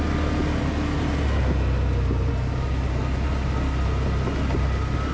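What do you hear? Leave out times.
ODES 650 ATV engine running under way, its note rising and falling as the throttle changes.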